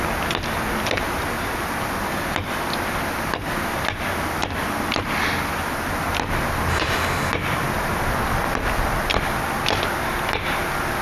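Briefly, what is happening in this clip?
Machete blade chopping into a wooden stick held upright against the ground.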